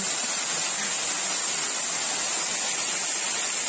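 Small waterfall pouring down between boulders: a steady rush of falling water.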